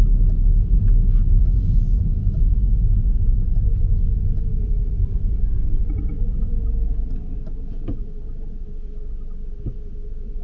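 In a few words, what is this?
car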